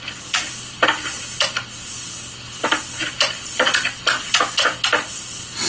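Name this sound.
stapler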